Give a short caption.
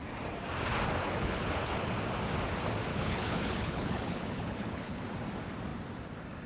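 Steady rushing noise of wind on the microphone.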